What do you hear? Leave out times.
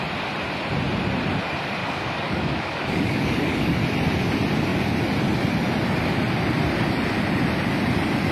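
Glacial lake outburst flood: a torrent of muddy, debris-laden meltwater rushing down a gorge in a steady, loud rush.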